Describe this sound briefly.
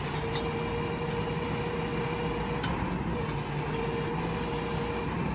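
Roll-off truck's diesel engine running steadily, with a slightly wavering whine and occasional short clanks.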